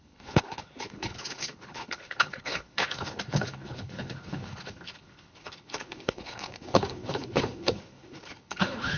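Irregular clicks, knocks and rustling from handling the phone and car interior while settling into the driver's seat before the start.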